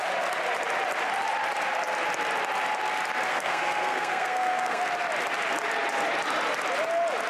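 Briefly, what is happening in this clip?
Audience applauding steadily, with voices shouting and whooping over the clapping.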